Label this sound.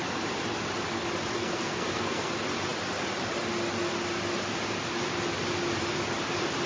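car wash dryer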